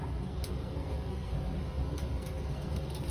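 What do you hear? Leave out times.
Crushed potassium hydroxide tapped off weighing paper into a glass test tube.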